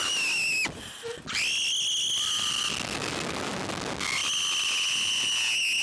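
Two riders screaming on a Slingshot reverse-bungee ride. There are three long, high, held screams, each broken off by a short pause for breath, one after about a second and one around the middle.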